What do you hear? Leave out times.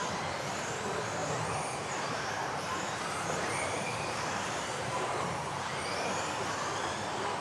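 Several electric radio-controlled off-road race cars lapping together, their motors whining and overlapping, each rising and falling in pitch as the cars accelerate and brake.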